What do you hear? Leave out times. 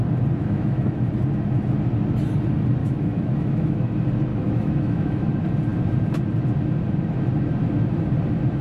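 Cabin noise of an Airbus A350 descending on approach: a steady low drone of its Rolls-Royce Trent XWB engines at approach power mixed with the rush of air past the fuselage, with a few faint ticks.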